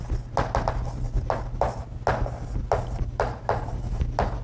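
Chalk tapping and scratching on a chalkboard as block letters are written: a quick, irregular series of short sharp ticks, about two to three a second.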